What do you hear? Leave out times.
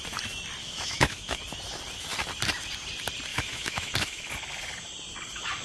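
Agouti gnawing a hard Brazil nut pod: irregular sharp clicks and scrapes of incisors on the woody shell.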